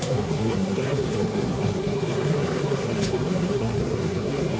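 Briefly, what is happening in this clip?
Steady low cabin drone of an Airbus A380 on final approach: engine and airflow noise heard from a window seat over the wing.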